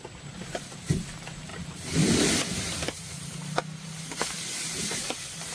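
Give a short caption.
Outdoor ambience of scattered sharp clicks and crackles over a low hum that comes and goes.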